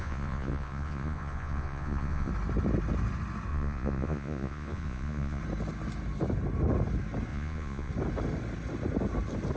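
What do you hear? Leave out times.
Mitsubishi light truck's diesel engine running steadily under a heavy load of sugarcane as it pulls away along a rough dirt track.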